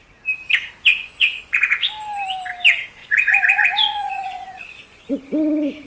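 Birdsong: many short, quick high chirps and a few whistled calls, then an owl hooting once, low and short, near the end.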